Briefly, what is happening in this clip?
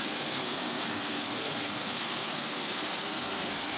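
QX-32 air-bubble vegetable washing machine running: a steady rushing hiss of water and blown air.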